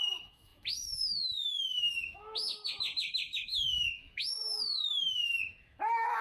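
Loud, high whistling calls to a flock of flying pigeons, repeated several times, each a quick warbling trill followed by a long falling swoop. A short shout comes near the end.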